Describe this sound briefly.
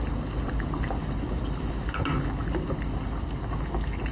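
A pot of soup simmering on a gas stove, with two sharp clinks of metal cookware.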